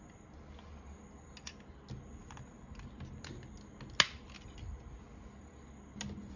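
Plastic parts of a DX King-Ohger combining robot toy being handled and fitted together: scattered light clicks and rattles, with one sharp snap about four seconds in.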